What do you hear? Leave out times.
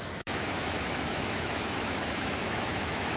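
Steady rush of a mountain stream cascading over boulders as a small waterfall.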